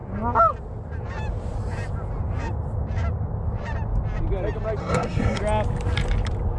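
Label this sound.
geese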